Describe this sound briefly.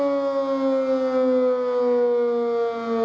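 W. S. Darley Champion dual-rotor mechanical tornado siren sounding a short-alert test.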